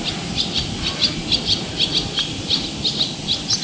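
A small bird chirping over and over: short, high chirps, some in quick pairs, about three a second.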